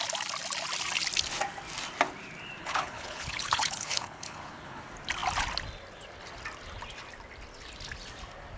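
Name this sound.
chopping and water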